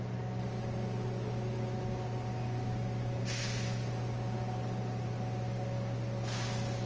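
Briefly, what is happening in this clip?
Steady hum of an industrial rotary drum filter and its plant machinery running, with a strong low drone and a few higher steady tones. Several short bursts of hiss break in.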